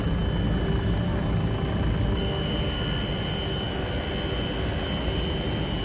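Helicopter cabin noise: a steady, loud engine and rotor drone with a constant high whine, heard from inside the cabin.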